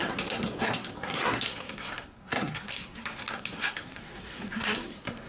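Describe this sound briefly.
Dense, irregular clicking and rattling of hands working plastic connectors and wiring in a Jeep Wrangler JK engine bay as a lighting wiring harness is unplugged and pulled out.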